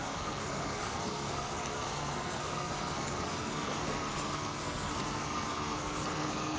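Wind rushing over the microphone of a moving Honda CBR125 motorcycle, with its single-cylinder engine running steadily underneath.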